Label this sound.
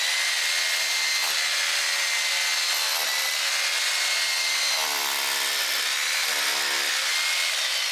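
hammer drill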